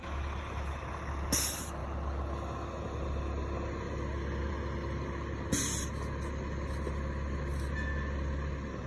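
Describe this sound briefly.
Towed artillery howitzer firing.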